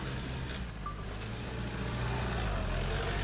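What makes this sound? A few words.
SUV engine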